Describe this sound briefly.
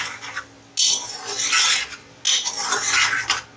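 A spatula stirring and scraping spiced beef frying in oil in an aluminium pressure cooker pot.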